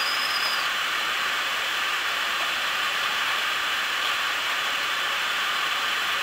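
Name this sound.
room tone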